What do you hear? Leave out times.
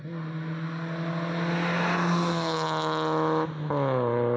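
Mazda MX-5 NA 1.6 four-cylinder engine through an AG Works aftermarket exhaust.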